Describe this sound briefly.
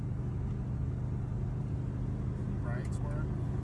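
Steady low drone of a 1973 pickup truck's engine and road noise, heard inside the cab while cruising at about 65 mph.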